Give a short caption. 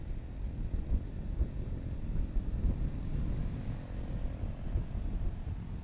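Wind buffeting the microphone of a moving motorcycle, a heavy low rumble, with the motorcycle engine's drone underneath.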